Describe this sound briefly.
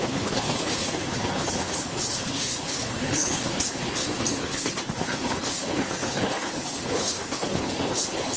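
CSX freight train led by an EMD SD70MAC diesel locomotive, sounding its air horn in three blasts as it approaches, the last two close together.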